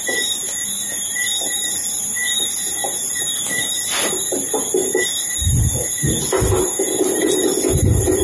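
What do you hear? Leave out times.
Pen scratching on notebook paper in quick short strokes as small triangles are coloured in.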